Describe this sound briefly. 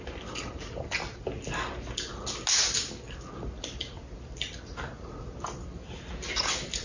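Boiled crab leg shells being cracked and snapped apart by hand, with scattered sharp cracks and wet sucking and squishing as the meat is pulled out.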